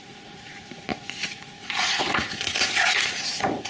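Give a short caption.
Paper pages of a picture book being handled and turned by hand.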